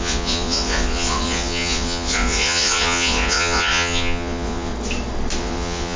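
Dye liquid dripping and trickling from a wet wool skein into a bowl as the skein is pulled from its jar and squeezed, in irregular drips and splashes that come thickest around the middle.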